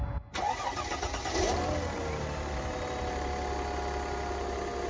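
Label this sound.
car engine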